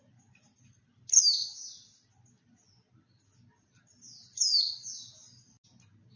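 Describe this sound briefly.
A female white-eye (pleci) gives short, high chirping calls, each opening with a quick downward sweep.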